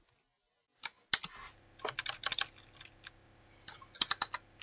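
Computer keyboard being typed on: irregular key clicks starting about a second in, with a quick run of keystrokes near the end.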